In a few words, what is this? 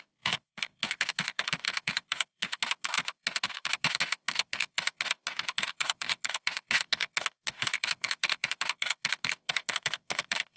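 pen on paper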